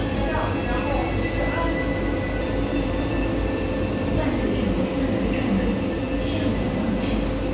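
Steady mechanical rumble with a thin, constant whine, heard from inside a moving Ferris wheel capsule, with a few short hisses near the end.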